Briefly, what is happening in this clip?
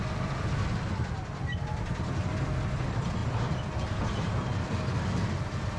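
Farm tractor engine running steadily and loudly, with a deep, even engine note and a faint whine above it.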